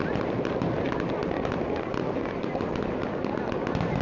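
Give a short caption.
Fireworks display: aerial shells bursting one after another, a dense, unbroken run of sharp pops and crackles with no pause between them.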